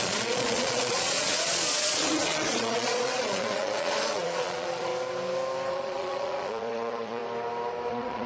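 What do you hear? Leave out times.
Two drag racing cars' engines: a fast, even popping while held on the line.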